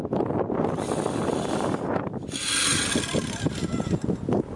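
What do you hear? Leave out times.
A rope jump under way: a steady rushing noise, with many small clicks and rattles from the rope and rigging and some stretches of hissing.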